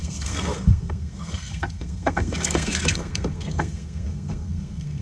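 A small black bass being reeled in on a fishing reel and swung aboard a boat. Clicks and rattles from the reel and line are followed, about two and a half seconds in, by a short splashy hiss as the fish comes out of the water, over a steady low rumble.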